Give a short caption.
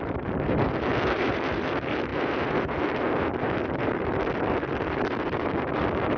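Wind blowing hard across a phone's microphone: a loud, steady rushing noise heaviest in the low end.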